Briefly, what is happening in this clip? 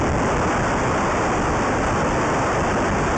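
Loud, steady rush of wind buffeting an action camera's microphone as it moves at skating speed, mixed with the roll of inline skate wheels on track asphalt.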